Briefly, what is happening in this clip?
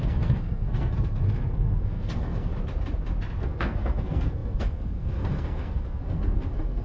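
Beneteau 57 sailboat beating into waves in strong wind: wind and rushing water.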